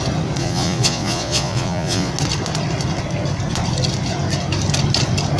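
Fire of glowing embers crackling: irregular sharp pops about once a second, with fainter ticks between, the loudest pop about five seconds in, over a steady low rumble.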